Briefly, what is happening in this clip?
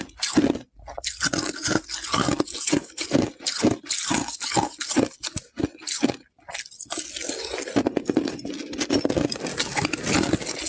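Slushy ice being chewed and crunched close to a clip-on microphone, in quick dense runs with brief pauses, along with a metal spoon scraping and scooping through the slush in the tub.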